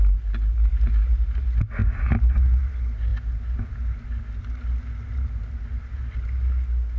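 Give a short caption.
Wind of about 15 mph buffeting an action camera's microphone on a small skiff trolling across choppy water, a heavy, uneven rumble.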